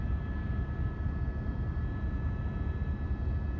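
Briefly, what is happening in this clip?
Helicopter in flight, heard from aboard.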